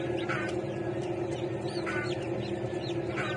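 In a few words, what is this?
chick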